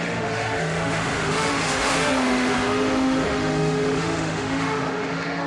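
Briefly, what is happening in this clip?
Cracker box drag boat engine at full throttle as the boat runs past.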